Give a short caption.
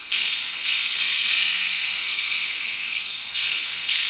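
A loud, steady high-pitched hiss with almost no low rumble, stepping abruptly up and down in level a few times.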